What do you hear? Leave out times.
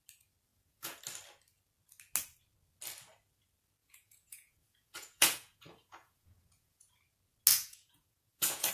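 K'nex plastic parts clicking and snapping as white connectors and orange spacers are pushed onto a blue plastic rod.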